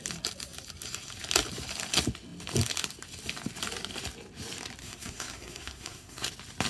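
Plastic mailer bag crinkling and tearing as it is pulled open by hand at its glued seal, in irregular crackles with a few sharper snaps.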